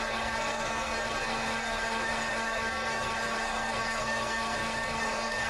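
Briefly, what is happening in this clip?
Steady electrical hum over a hiss, with several steady high tones on top: background noise of the recording setup, with no other sound.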